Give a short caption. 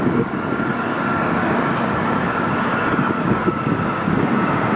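Steady, loud running noise of a rail-laying machine's engines mixed with road traffic.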